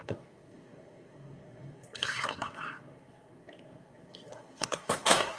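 Water splashing and dripping, probably at a sink, with a click at the start, a short splash about two seconds in, and a quick run of light knocks and splashes near the end.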